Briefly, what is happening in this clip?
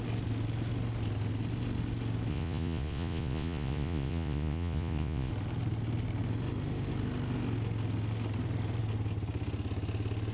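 ATV engine running steadily at an even pitch as the four-wheeler is ridden along.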